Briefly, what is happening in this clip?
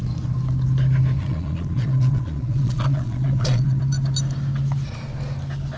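Dogs panting as they play and mouth at each other, with a few sharp clicks.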